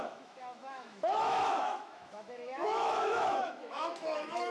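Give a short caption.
Football supporters in the stands singing a chant together over regular hand-clapping.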